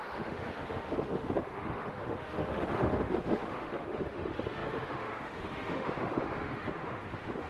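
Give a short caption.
Class 37 diesel locomotives' English Electric V12 engines running as the train draws away, mixed with wind on the microphone.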